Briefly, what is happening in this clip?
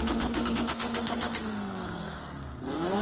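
Car engine revved and held on a two-step launch limiter: a steady high note chopped by rapid crackling pops.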